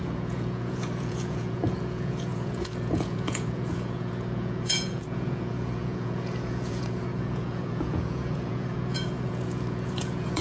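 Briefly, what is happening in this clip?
Metal spoon stirring thick flour-and-milk batter in a glass bowl, clinking against the glass every so often.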